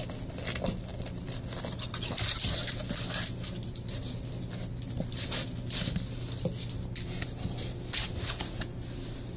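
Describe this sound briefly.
A kitten clawing, scrambling and batting inside a thin cardboard soda-can box, with irregular scratching, rustling and tapping of the cardboard.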